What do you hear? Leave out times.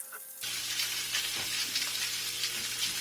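Slices of pork belly sizzling and spitting in a hot frying pan, broken by a few sharp knocks.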